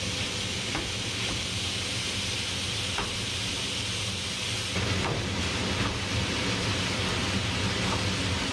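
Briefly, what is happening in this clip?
Venison sausage sizzling as it browns in a nonstick skillet, stirred and broken up with a plastic spatula that taps lightly against the pan now and then. A steady rushing noise runs underneath.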